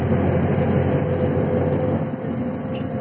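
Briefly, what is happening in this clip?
Inside a Mercedes-Benz Citaro C1 facelift city bus under way: the diesel engine drones steadily.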